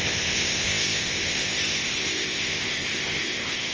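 Steady outdoor hiss of wash-like background noise, even throughout with no distinct events.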